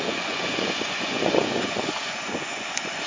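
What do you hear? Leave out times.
Electric freight locomotives working a short train up a steep mountain grade with banking locomotives pushing. The locomotives make a steady mechanical drone with a faint high whine, swelling louder now and then.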